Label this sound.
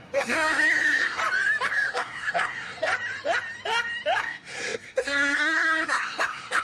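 laughter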